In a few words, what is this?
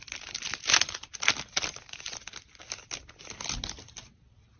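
plastic wrapper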